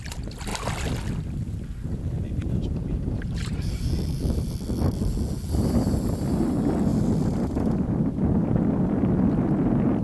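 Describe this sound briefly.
Wind rumbling on the microphone and choppy lake water slapping against a wooden rowing boat, with a few knocks from the boat.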